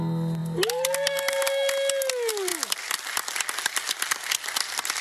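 The last chord of two nylon-string classical guitars rings, then stops about a second in as an audience breaks into applause. Over the clapping, one high, held cheer rises, holds for about two seconds and falls away.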